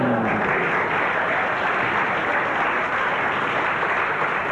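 Studio audience applauding a punchline, a steady dense clapping.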